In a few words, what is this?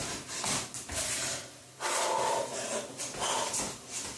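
breathing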